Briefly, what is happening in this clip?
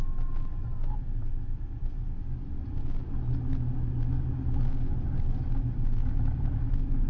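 Fire engine siren winding down.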